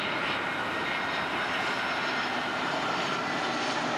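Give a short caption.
Airbus A320-214 on final approach, its two CFM56 turbofan engines at approach thrust making a steady jet noise with a faint whine that slowly falls in pitch as it passes.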